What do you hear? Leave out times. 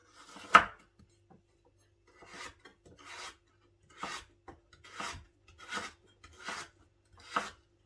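Chef's knife slicing carrot into strips on a wooden cutting board.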